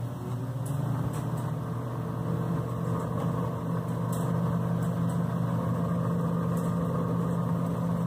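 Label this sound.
air fryer oven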